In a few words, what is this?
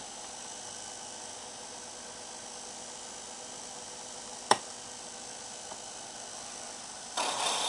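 milling machine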